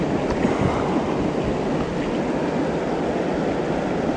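River current running over rocks at the bank, a steady rushing wash of water.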